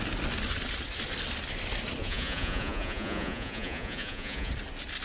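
Santa Cruz Bronson full-suspension mountain bike descending a dirt trail at speed: tyres rolling over dirt and the bike's chain and frame rattling continuously, with wind rumbling over the action camera's microphone.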